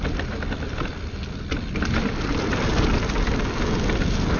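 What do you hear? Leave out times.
Wind rushing over the microphone of a camera on a mountain bike being ridden, with steady low rumble from the bike rolling over the ground.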